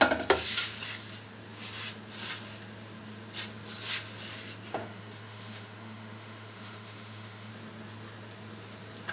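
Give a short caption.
Hands working a crumbly biscuit dough in a stainless steel bowl: irregular knocks, clinks and scrapes against the steel, over a steady low hum.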